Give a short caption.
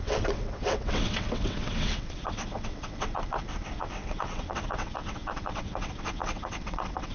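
Chalk and a long ruler on a chalkboard.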